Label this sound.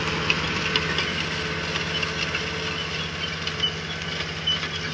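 tractor engine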